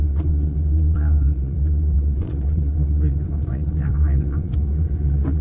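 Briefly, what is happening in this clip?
Steady low rumble of a car in motion, heard from inside the cabin, with brief snatches of a voice over it.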